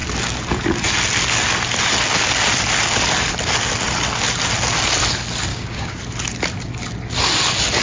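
Tissue paper rustling and crinkling as it is pulled apart and lifted out of a small cardboard box, with louder handling noise near the end.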